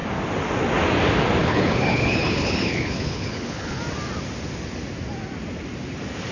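Ocean surf: a wave swells to a peak about half a second in and washes out over the next few seconds, over a steady wash of surf and wind on the microphone.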